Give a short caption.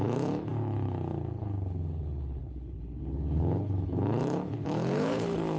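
Subaru Legacy BE5 flat-four revved in repeated free-rev blips at standstill through a catless HKS Jasma 51 straight-pipe exhaust, each rev rising and dropping back toward idle. It crackles and pops on the overrun from a custom pop-and-bang ('popcorn') map.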